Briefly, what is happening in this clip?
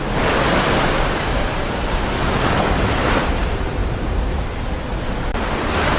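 Ocean surf.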